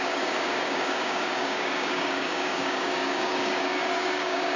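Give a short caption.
A 6-horsepower, 16-gallon shop-vac running steadily with a constant whine, its 2.5-inch hose sucking up a pile of fine sawdust and sanding dust. The air rush and whine hold even, with no change in pitch or level.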